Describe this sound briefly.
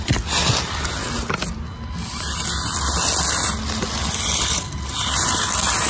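Axial SCX24 mini RC crawler's small electric motor and gears whirring as it crawls over rocks, its tyres crunching and rustling through dry leaves, with a few sharp clicks.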